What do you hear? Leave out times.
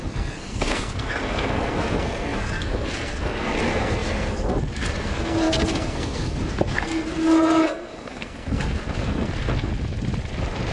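Mountain bike running down a rough dirt trail: a steady rumble and rattle of tyres and frame, with wind on the microphone.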